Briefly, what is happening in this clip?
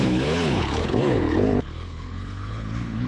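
Enduro dirt bike engines revving up and down in quick, uneven bursts, the two-stroke KTM 300 EXC among them, with clatter and scraping over rough ground. The engine sound changes abruptly a few times, as different bikes take over.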